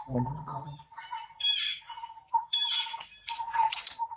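Macaques squealing: three short, shrill screeches about a second apart, with a brief low grunt just after the start and a faint steady high tone underneath.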